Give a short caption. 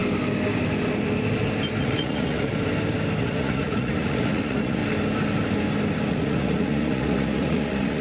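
Heavy diesel machinery running steadily under load: a Claas Jaguar 950 self-propelled forage harvester chopping maize, with a tractor and trailer running alongside.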